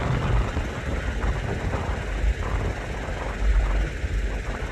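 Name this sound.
vehicle engine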